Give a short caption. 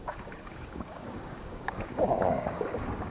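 Oars of an inflatable rowing boat pulling through the water.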